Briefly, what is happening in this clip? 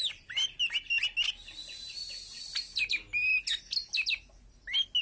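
Caged orange-headed thrush singing: a long, varied run of rapid chirps, whistled glides and chattering phrases, broken by short pauses.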